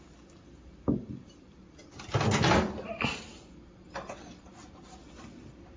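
Microwave oven door unlatched and pulled open with a loud clunk and rattle, after a lighter knock; a few small clicks follow.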